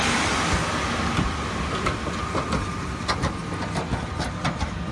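Large four-wheel-drive tractor's diesel engine running as it tows a Landpac impact compactor over sand, with scattered clanks and knocks from the rolling non-circular steel drums and their frame.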